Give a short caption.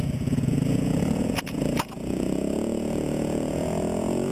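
Dirt bike engine running as it is ridden along a dirt track, its pitch rising and falling in steps with throttle and gear changes.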